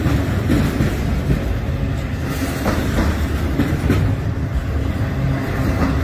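Freight train rolling past with a steady rumble, its wheels clicking irregularly over the rail joints.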